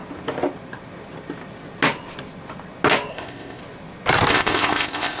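A DDR server memory stick being pressed into a motherboard DIMM slot: a few light taps, then two sharp clicks about a second apart as the slot's latches snap shut. Near the end, a plastic bag crinkles for about a second and a half.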